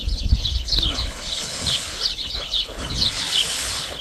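Small birds chirping over and over in short, quick, falling notes, over a low rumbling background.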